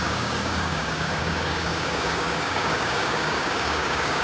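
Rain falling, a steady hiss with no let-up.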